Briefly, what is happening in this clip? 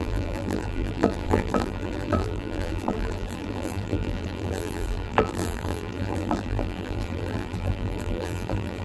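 Agar-agar and water boiling in a small saucepan, bubbling steadily while a wooden spoon stirs it without pause, with scattered small clicks of the spoon against the pan. The solution is being kept at the boil until it thickens enough to run off the spoon in a thread.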